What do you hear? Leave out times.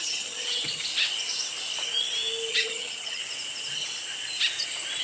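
Birds chirping and singing in quick, busy flurries, thickest in three spells across the stretch, over a steady high-pitched drone.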